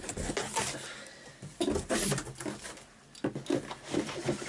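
Large cardboard shipping box being opened and rummaged through by hand: flaps flexing and rustling, with irregular knocks and scrapes.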